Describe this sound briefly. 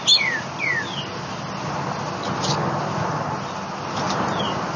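Insects chirping in short, very high-pitched pulses, with a bird giving short falling whistled notes in a quick run.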